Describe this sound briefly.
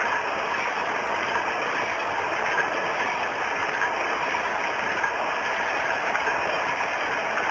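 HP-250C-PS peel-and-seal pocket envelope making machine running steadily: a continuous, even mechanical clatter of its rollers and feed mechanism.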